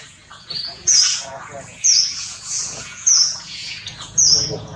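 Bird calling with short, high chirps, roughly one a second, over faint background voices.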